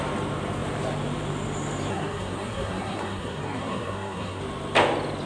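Heavy diesel machinery running steadily at idle, a low, even hum. A brief burst of noise about five seconds in.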